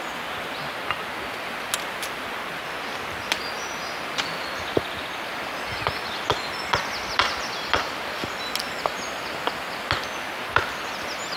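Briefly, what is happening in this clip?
Hultafors Classic Trekking 500 g hatchet chopping a wooden billet held upright on a stump, hewing it toward a rectangular blank.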